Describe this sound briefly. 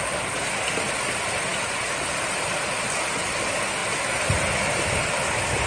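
Rain falling steadily.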